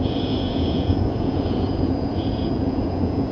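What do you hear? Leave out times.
Steady roar of noise inside an F-16 cockpit in flight, from the jet engine and the air rushing past, with on-and-off hissing throughout.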